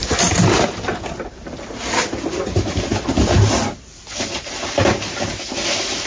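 Bubble wrap and cardboard packaging being handled, quiet crinkling and rustling with scattered light knocks.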